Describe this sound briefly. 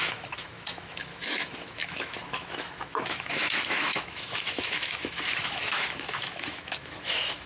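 Close-miked mukbang eating: wet smacking, sucking and sharp clicking bites as adobo chicken feet are chewed and gnawed by hand.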